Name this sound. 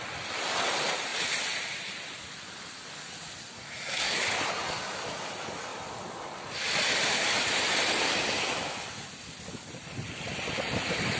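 waves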